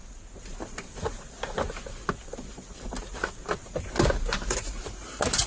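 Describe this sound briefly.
Plastic retaining clips of a car's lower dash panel snapping loose as the panel is pried off with a plastic trim tool.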